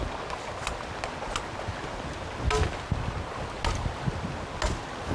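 A machete chopping into woody stems: a few light taps, then three hard strokes about a second apart, the first the loudest.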